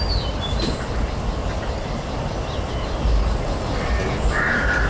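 A crow caws once, harshly, about four and a half seconds in, over faint outdoor ambience with a few faint bird chirps and a steady thin high tone.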